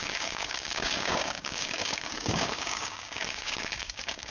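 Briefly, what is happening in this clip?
Foil trading-card pack wrappers being torn open and crinkled by hand: an irregular crackling that swells and fades, with louder crackles several times.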